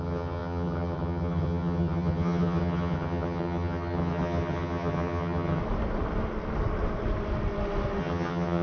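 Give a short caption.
Electric bike motor whining while riding: the whine climbs in pitch as the bike speeds up, holds.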